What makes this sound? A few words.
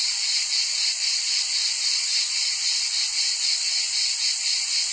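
insects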